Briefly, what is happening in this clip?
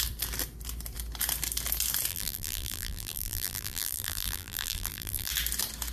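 Foil trading-card booster pack crinkling and tearing as it is worked open by hand.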